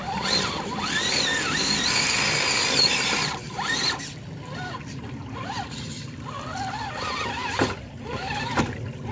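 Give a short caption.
Redcat Gen8 Scout II RC crawler's electric motor and gears whining, the pitch rising and falling as the throttle comes on and off, over the hiss of running creek water. The sound drops out briefly several times.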